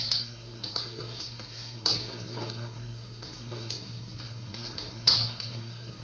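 Typing on a computer keyboard: irregular key clicks with a few louder strokes, over a steady low hum.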